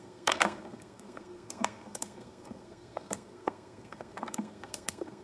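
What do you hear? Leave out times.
Socket ratchet clicking as a quarter-inch bolt is tightened down, among scattered small clicks and taps of metal parts and tools.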